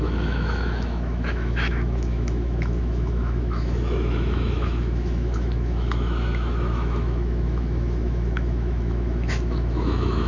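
A young husky snorting and panting while play-biting, heard in short breathy spells over a steady low hum.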